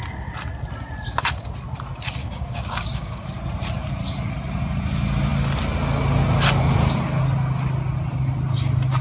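A low engine hum, likely a passing or idling motor vehicle, that grows louder about halfway through, with scattered light clicks and taps over it.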